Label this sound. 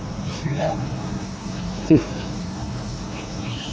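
insects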